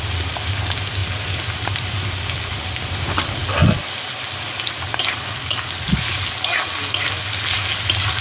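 Sliced onions sizzling and crackling in hot mustard oil in a metal kadai. A metal spatula scrapes and stirs them in the second half. There are a couple of dull thumps near the middle.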